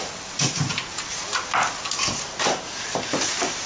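Thick reinforced pond liner (Dura-Skrim) rustling and crinkling as it is smoothed and lined up along the trough's plywood edge, in several short crackles, the loudest a little before the middle.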